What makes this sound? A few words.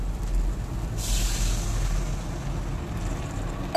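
sizzling pan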